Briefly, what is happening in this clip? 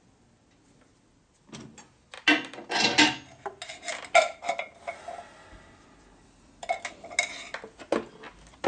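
Metal tools and parts clinking and clattering as an external hone is fitted and oiled on a lathe: scattered light clicks.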